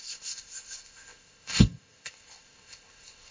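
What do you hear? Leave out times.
Baseball cards being thumbed through one by one, a quick run of faint flicks and rubs of card on card.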